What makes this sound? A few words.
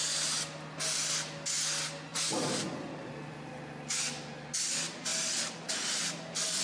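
spray gun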